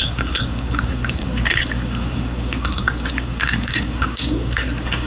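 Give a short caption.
Chewing gummy fruit snacks: irregular sticky mouth clicks and smacks as the soft candy is bitten and worked between the teeth.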